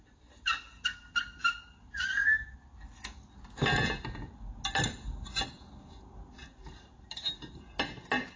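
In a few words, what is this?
metal bracket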